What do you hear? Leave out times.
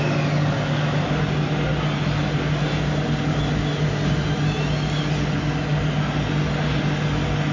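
Steady, unchanging low engine-like drone, as from model trucks' diesel sound modules, over a dense background din.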